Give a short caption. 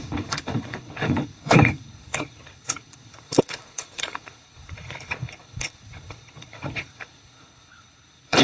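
Irregular clicks, clinks and sharp knocks of metal and plastic parts as a chainsaw's clutch cover and bar nuts come off and the bar and chain are worked loose.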